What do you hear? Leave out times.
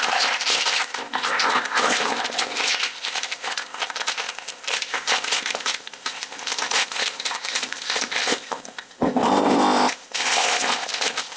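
Clear plastic packaging bags crinkling and rustling as Beyblade parts are unwrapped by hand.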